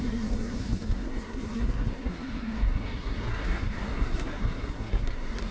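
Ride noise from an electric mountain bike on a wet trail: wind buffeting the microphone over the steady rumble and rattle of the bike. A steady low hum runs through the first half and stops about two and a half seconds in.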